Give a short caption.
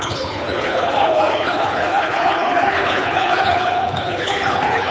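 Court sound in a basketball gym with no crowd noise: a basketball being dribbled on the hardwood, with players' voices calling out on the court.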